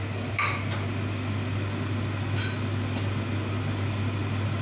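A steady low mechanical hum, like a kitchen fan or appliance running. A sharp click comes about half a second in, and a fainter tick a couple of seconds later.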